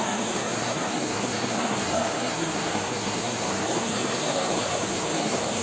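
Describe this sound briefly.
Waterfall: water rushing over rock slabs into a plunge pool, a steady, unbroken rushing noise.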